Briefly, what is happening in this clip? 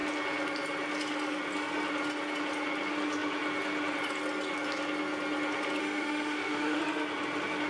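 Electric meat grinder running steadily under load with a constant motor hum as meat is forced through the grinding plate, with a few faint clicks over the top.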